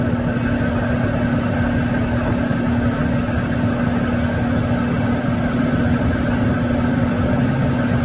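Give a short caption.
Steady low machine hum with one constant tone in it.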